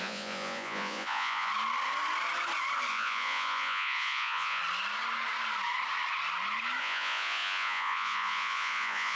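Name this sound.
car tyres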